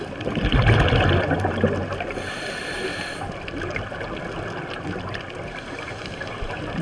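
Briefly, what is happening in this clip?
Scuba diver breathing through a regulator underwater.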